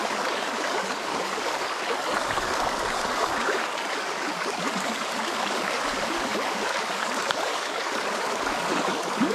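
Fast, muddy creek water rushing over riffles: a steady running-water noise.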